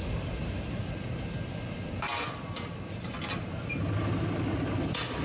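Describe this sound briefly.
A punch press cutting hinge slots in a sheet-steel door frame.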